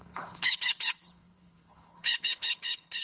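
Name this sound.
parakeet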